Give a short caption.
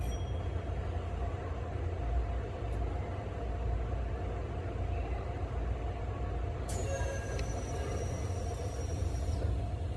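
Shin-Keisei electric train heard from inside the leading car: a steady low rumble with a constant hum.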